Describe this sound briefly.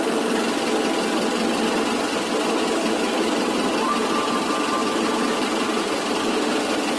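Steady mechanical running noise, like an engine or motor idling.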